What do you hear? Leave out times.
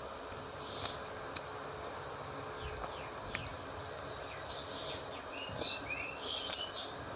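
Close-miked eating by hand.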